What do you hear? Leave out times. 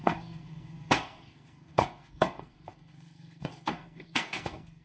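Footsteps on corrugated metal roofing sheets: irregular sharp clanks, some ringing briefly, as the sheets take each step.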